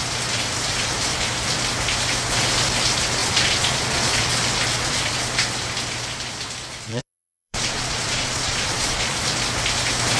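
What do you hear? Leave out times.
Steady rain falling on wet asphalt and garden plants, with a faint low hum underneath.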